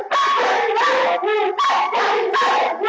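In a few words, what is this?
dog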